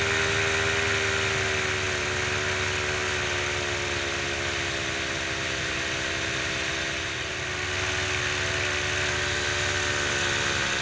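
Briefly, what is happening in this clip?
Paramotor engine and propeller running steadily in flight, a loud, even drone.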